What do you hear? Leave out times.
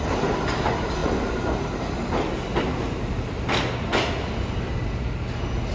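New York City subway train running along the track.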